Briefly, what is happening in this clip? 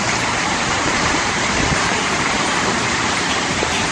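Fountain water jets spraying and splashing down into a large pool: a steady rushing hiss of falling water.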